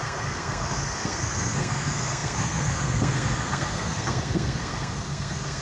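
Steady engine and tyre noise of a moving car heard from inside the cabin, a low hum under a broad hiss, with a couple of light knocks midway.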